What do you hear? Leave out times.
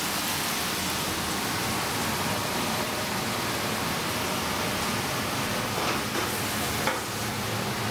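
Diced guanciale sizzling steadily in its rendered fat in a hot pan.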